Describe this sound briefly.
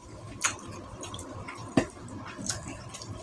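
Close-up mukbang eating sounds from nasi uduk eaten with a spoon and fork: wet chewing and mouth clicks, with scattered sharp taps of the cutlery on the plate.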